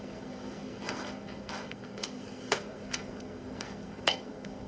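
Eating sounds: chewing of liver and onions, with sharp clicks of a metal fork and knife against a foam takeout container. There are several short clicks, the loudest near the middle and about three and a half seconds in.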